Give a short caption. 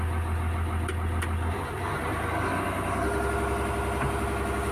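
Diesel engine of a Hyundai Robex 300LC crawler excavator running steadily, heard from inside its cab.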